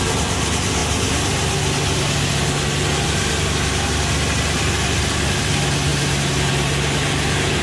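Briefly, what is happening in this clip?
Circular sawmill running, its large blade sawing through an ash log as the carriage feeds it: a loud, steady machine noise.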